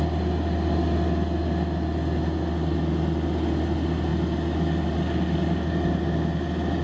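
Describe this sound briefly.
Deutz four-cylinder diesel engine of a 1991 Vermeer 665B stump grinder running steadily at an even speed.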